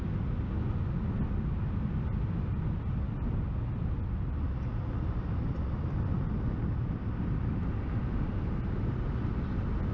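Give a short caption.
Steady rumble of wind buffeting the camera microphone, with tyre noise on asphalt, from a YUME X7 electric scooter riding along at speed.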